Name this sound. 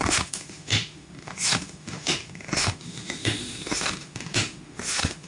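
trading cards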